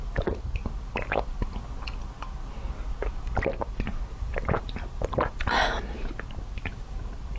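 Close-miked gulps and swallows of a grape-flavoured drink with fruit pieces, drunk from a glass mug: irregular wet mouth and throat sounds, one every half second to second or so.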